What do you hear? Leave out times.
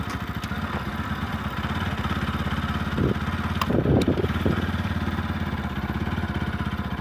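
Motorcycle engine running steadily while riding.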